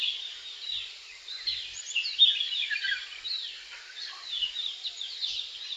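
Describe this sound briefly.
A chorus of many small birds singing and calling together.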